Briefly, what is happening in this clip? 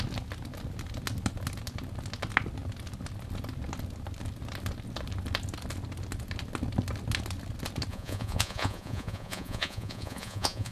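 Crackling fireplace ambience.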